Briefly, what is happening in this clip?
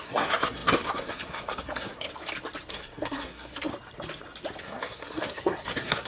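Pigs eating noisily from a trough.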